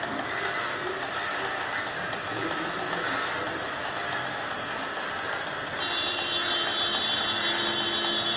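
Corded electric hair clippers buzzing steadily as they shear through a St. Bernard's thick coat, with fine ticking from the blades in the fur. A higher steady tone joins in about five and a half seconds in and lasts a few seconds.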